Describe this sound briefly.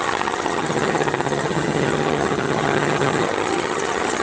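Mi-17 transport helicopter's rotors and turbine engines running loud and steady as it comes in to land, with a constant fast beat of the rotor blades. Gusts of rotor downwash buffet the microphone a few times.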